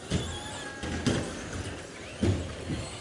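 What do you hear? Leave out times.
Traxxas Slash RC short-course trucks racing, with a faint gliding motor whine and tyre squeal.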